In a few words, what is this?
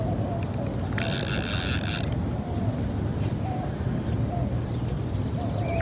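buzz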